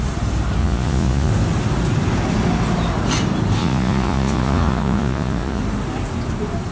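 Steady low rumble of road traffic, with a sharp click about three seconds in and another near the end.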